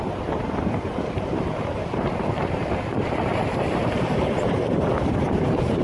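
Wind buffeting the microphone outdoors, a gusty low rumble that grows louder toward the end.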